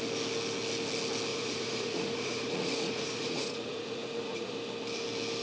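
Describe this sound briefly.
Belt grinder running with a steady hum while the steel shank of a hardy tool is ground on the belt over its contact wheel. The shank is being squared up and its tail end reduced so it fits the anvil's hardy hole.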